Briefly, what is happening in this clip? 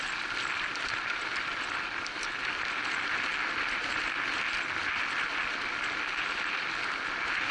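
Electric bike riding fast along a forest dirt track: a steady rush of tyre and wind noise with light clicks and rattles.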